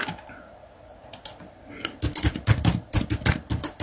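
Typing on a computer keyboard: a few faint taps early on, then a quick run of keystrokes, about seven a second, starting a little after two seconds in.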